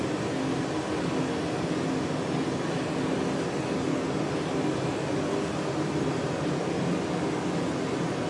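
Steady roar of the gas burners of a borosilicate glass furnace and glass lathe, with a faint low hum under it.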